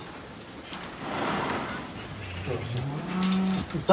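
A young bull under restraint, quiet: a heavy breath about a second in, then a low rising groan held for about a second near the end.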